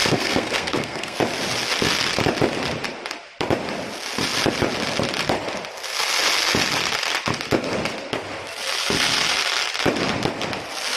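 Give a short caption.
Aerial fireworks display: a continuous run of sharp bangs and dense crackling.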